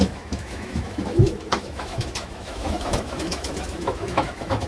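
Domestic pigeons cooing softly, with scattered short clicks and knocks and one louder low thump about one and a half seconds in.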